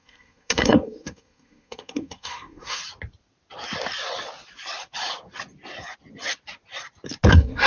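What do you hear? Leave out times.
Hands handling cardstock and a glue bottle on a craft table: scattered rubbing, rustling and light clicks.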